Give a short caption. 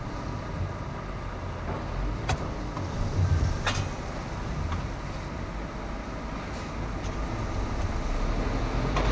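Honda ST1300 Pan European's V4 engine and road noise while riding, with scattered knocks and rattles.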